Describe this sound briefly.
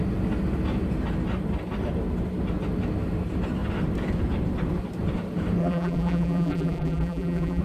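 Steady low engine drone and road noise inside a moving coach bus.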